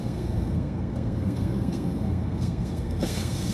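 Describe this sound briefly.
Steady low rumble inside a 500-series Shinkansen car as it slows to a stop along a station platform.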